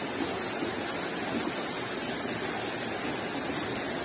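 Steady, even rush of floodwater pouring along a flooded street.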